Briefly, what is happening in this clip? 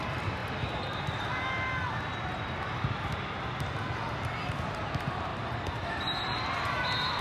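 Steady babble of many voices echoing in a large hall, with volleyballs being hit and bouncing and short high chirps now and then.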